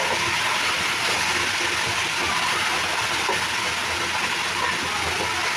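Sliced bitter gourd frying in oil in a metal kadai, a steady sizzle as it is sautéed, with a few light scrapes and taps from a metal spoon stirring it.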